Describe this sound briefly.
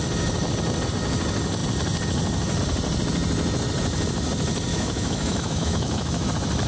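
Helicopter engine and rotor running steadily in cruising flight, heard from on board: a constant, unbroken drone with a steady low hum.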